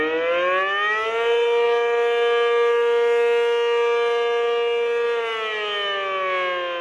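ACA Penetrator-50 (P-50) rotating tornado siren sounding the attack signal. Its pitch climbs for about two seconds, holds steady for about four, then starts to fall again near the end.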